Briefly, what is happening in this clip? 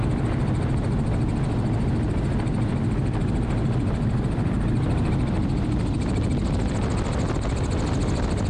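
Helicopter in flight heard from inside the cabin: a steady, loud rotor and engine noise with a rapid, regular beat from the rotor blades.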